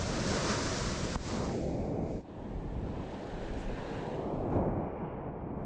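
Surf breaking and washing up a sandy beach, with wind buffeting the microphone in heavy low rumbles. The hiss of the wash is brightest in the first second or so, and the sound shifts abruptly twice.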